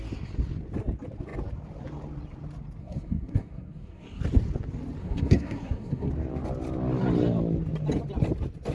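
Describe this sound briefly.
Mason's trowel knocking and scraping on bricks and mortar in irregular sharp taps, with voices and a running motor vehicle in the background.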